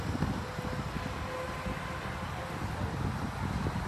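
Wind buffeting a handheld phone's microphone outdoors, a steady low irregular rumble, with a faint steady hum beneath it.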